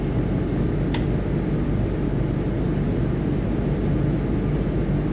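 Steady hum and hiss of room background noise, like a fan or air-conditioning, with a faint high-pitched whine throughout and a single faint click about a second in.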